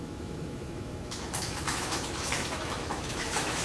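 Crinkling of a plastic snack wrapper being handled, an irregular crackle that starts about a second in and keeps going.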